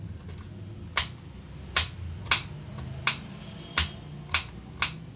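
Kitchen knife slicing a bitter gourd (karela) into rounds on a wooden cutting board. Each cut ends in a sharp tap of the blade on the board: about eight chops, roughly one every two-thirds of a second.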